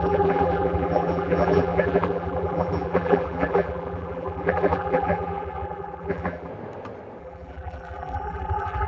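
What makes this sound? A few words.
train horn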